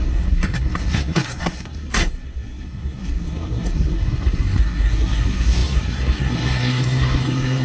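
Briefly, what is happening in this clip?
Car idling, a steady low rumble heard from inside the cabin, with scattered sharp knocks and clicks as the seat and console are rummaged through.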